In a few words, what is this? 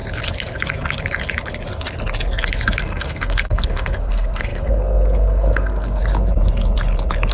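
dog chewing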